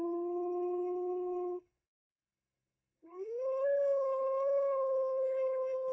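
A dog howling: two long howls, each sliding up at the start and then held steady. The second begins about three seconds in, and it is higher and longer than the first.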